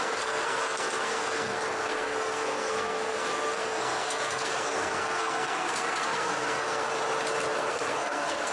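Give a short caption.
Taurus Striker Mini robot vacuum cleaner running: a steady motor hum with one constant tone and a light mechanical rattle from its brushes and wheels as it drives across the floor.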